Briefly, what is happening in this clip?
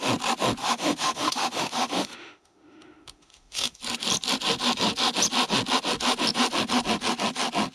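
Hand pruning saw cutting through a wooden pole.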